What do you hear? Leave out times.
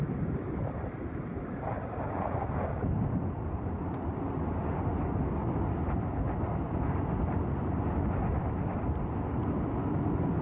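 Loud wind buffeting the microphone over the running noise of a moving vehicle.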